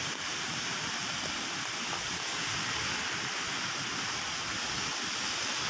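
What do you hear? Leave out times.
Steady hiss of wet-road traffic: cars and vans passing with tyres swishing on the rain-soaked asphalt, with a few swells as vehicles go by, over falling rain.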